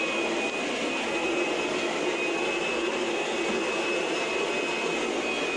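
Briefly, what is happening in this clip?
Upright vacuum cleaner running steadily on carpet, with a constant motor whine and a high note that holds at one pitch.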